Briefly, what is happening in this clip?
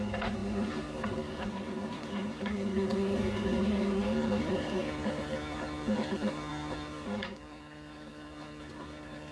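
Steady electrical mains hum, with scattered sharp clicks and light knocks as small ceramic bowls are moved and set down on a plastic plate.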